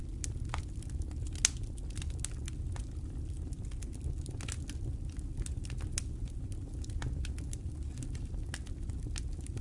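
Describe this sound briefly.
Wood campfire crackling, with irregular sharp pops throughout over a steady low rumble.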